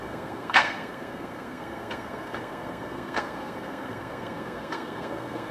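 Dough being mixed by hand in a glass bowl: scattered light clicks and knocks of glass, the sharpest about half a second in, over a steady background hiss.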